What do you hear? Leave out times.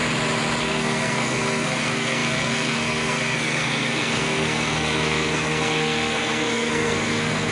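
Cessna 180 floatplane's engine and propeller in cruise flight, heard inside the cabin as a steady, unchanging drone.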